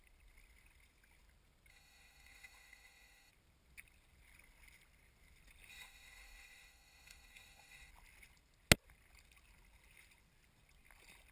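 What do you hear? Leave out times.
Kayak paddling: water splashing and lapping around the paddle and hull over a steady low rumble, with small irregular ticks.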